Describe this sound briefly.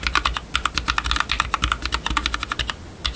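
Fast typing on a mechanical keyboard with Cap yellow linear switches under PBT keycaps: a dense run of key clicks with short pauses. The sound alternates between the factory-lubed stock switches and the same switches hand-lubed with Krytox 205g0 and fitted with switch films.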